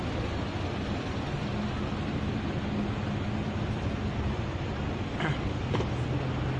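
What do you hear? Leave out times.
Passenger van's engine idling steadily, heard from inside the cabin as a constant hum.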